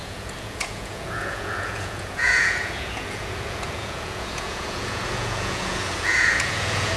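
A crow cawing three times, about one and a half, two and a half and six and a half seconds in, over a low steady background hum.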